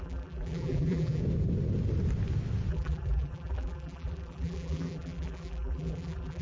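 Deep rumbling boom of a volcanic eruption as lava bursts from the summit crater, swelling suddenly about half a second in and fading away over a few seconds, followed by two smaller rumbles, with a few faint crackles.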